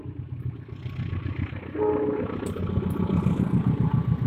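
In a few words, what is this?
train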